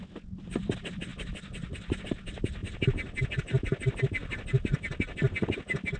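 Inflatable stand-up paddleboard being pumped up with a hand pump: a quick, regular series of pump strokes, each a short puff of air with a low thud.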